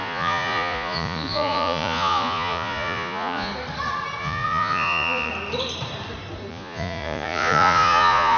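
Indoor volleyball rally in a large, echoing gym: overlapping voices of players and spectators with the knocks of ball contacts. The voices swell suddenly about seven seconds in and stay loud to the end.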